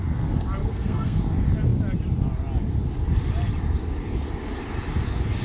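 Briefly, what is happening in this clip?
Turbine engine of a radio-controlled King Cat model jet whining at a high pitch as the jet taxis.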